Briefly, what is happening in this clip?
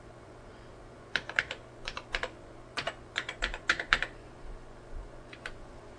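Keys typed on a TRS-80 Model 4 keyboard: short runs of clicks with pauses between, over a faint steady hum.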